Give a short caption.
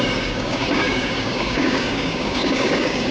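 Double-stack intermodal freight train passing a grade crossing at speed: a steady rumble of wheels clacking over the rail joints.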